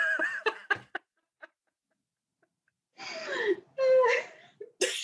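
Women laughing over a video call: a short bit of voice at the start, cut-off silence, then a longer wavering laugh about three seconds in and a breathy burst of laughter near the end.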